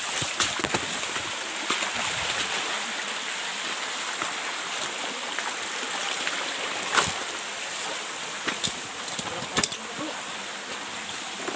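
Water of a small muddy stream running over rocks: a steady rushing, broken by a few sharp knocks, the loudest about six and a half seconds in.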